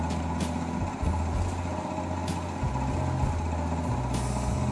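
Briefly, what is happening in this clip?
Engine-driven water pump running steadily, pumping the pond out through its hose.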